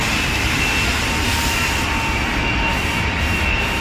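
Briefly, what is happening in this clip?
Steady workshop machinery noise with a thin high whine, over which a dry cloth is rubbed in quick repeated strokes across the glossy rim of a bathtub, wiping off polishing oil.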